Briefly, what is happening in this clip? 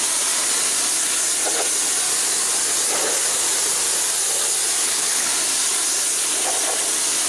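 Pressure washer spraying a fan of water onto a dark surface to rinse off cleaner foam: a loud, steady hiss of spray with a low, even hum beneath it.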